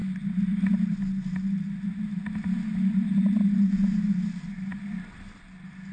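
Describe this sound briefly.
Rushing wind on an action camera's microphone together with skis sliding and scraping over packed snow during a downhill run.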